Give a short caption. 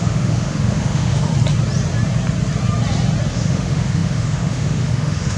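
Outdoor ambience.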